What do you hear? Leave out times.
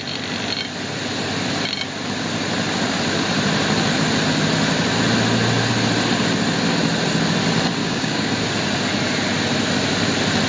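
Single-engine propeller plane's engine and propeller running steadily, heard from inside the cockpit with rushing air noise. The sound grows a little louder.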